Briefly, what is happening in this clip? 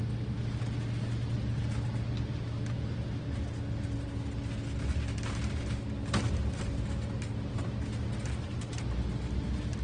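Freshly rebuilt Detroit Diesel 8V92TA turbocharged two-stroke V8 running steadily under load as the bus drives, heard from inside the cab with road noise. A few sharp knocks break through.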